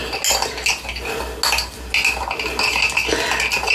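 Metal spoon stirring a wet mixture of gelatin, milk and honey in a ceramic bowl. It clinks sharply against the bowl twice early in the stirring, then scrapes and clinks more quietly.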